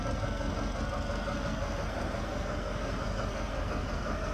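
Volvo Penta marine engine of a Nissan Sunfisher 780 cabin boat idling steadily.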